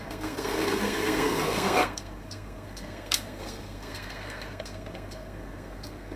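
A rasping scrape lasting about a second and a half, then a single sharp click about three seconds in, with a few faint light ticks after it.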